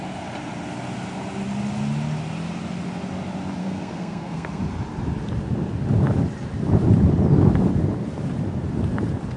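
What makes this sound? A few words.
wind noise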